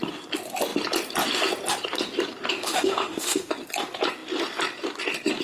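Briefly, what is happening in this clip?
Close-miked eating: continuous chewing and biting with crunching, a dense run of small clicks.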